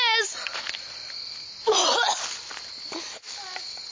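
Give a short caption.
A woman's wordless, high-pitched squeals of disgust and a rough gagging sound, in several short bursts, while scooping up dog droppings in a plastic bag. Crickets chirp steadily behind.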